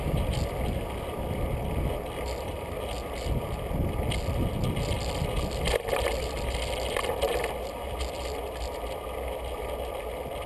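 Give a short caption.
Riding noise picked up by a bicycle-mounted camera: wind on the microphone and a steady rumble of tyres on the road.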